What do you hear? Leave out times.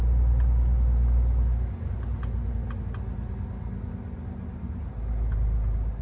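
Truck engine running with a low, steady rumble.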